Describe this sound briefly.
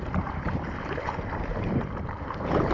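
Water splashing and sloshing close to the microphone as a bodyboarder paddles hard with his arms.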